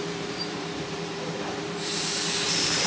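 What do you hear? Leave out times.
A train at the station lets off compressed air with a loud hiss.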